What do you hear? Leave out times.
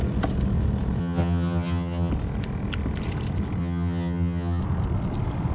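Water bubbling and splashing in an aerated live-bait bucket as a hand rummages in it for live shrimp, with many small wet clicks. A steady low rumble runs underneath.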